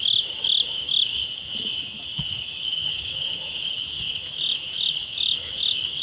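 Crickets calling at night: one chirps in an even rhythm of about two and a half chirps a second, stopping a second or so in and starting again near the end, over a steady high trill from another insect. A soft low bump about two seconds in.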